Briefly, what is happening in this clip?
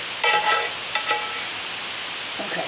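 A spoon knocking and scraping against a frying pan as the chicken pot pie filling is scraped out into a baking dish.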